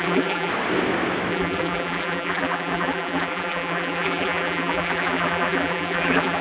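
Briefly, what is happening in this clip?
Rain falling in a thunderstorm, a steady even hiss.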